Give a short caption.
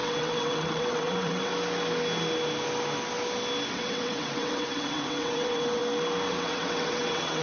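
Upright bagless vacuum cleaner running on carpet as it is pushed back and forth: a steady motor whine, with a lower tone that rises and falls with each stroke.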